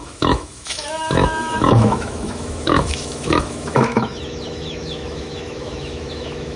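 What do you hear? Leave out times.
Pigs grunting and squealing close by, mixed with the knocks of plastic buckets being pulled apart and tossed aside.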